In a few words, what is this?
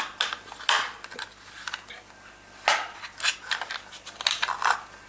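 hand handling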